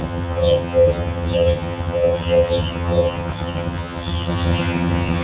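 Sparrows chirping in short, scattered high calls. Under them a low short note repeats about twice a second and stops about three seconds in.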